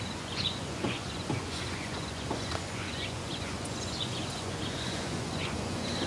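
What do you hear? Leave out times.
Steady outdoor background noise with scattered faint, short bird chirps.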